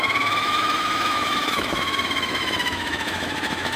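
Electric motor and gears of the Bug Crusher RC car whining at speed. The whine rises in pitch as the car speeds up, then holds and eases slightly lower, with a small knock about two seconds in.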